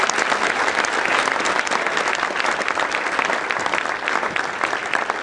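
Audience applauding: many people clapping together, a dense and steady sound that eases slightly near the end.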